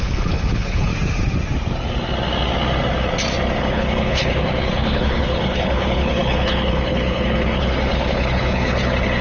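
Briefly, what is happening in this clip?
Motor boat engine running steadily with a low drone, under the wash of water and air noise, as the boat cruises along.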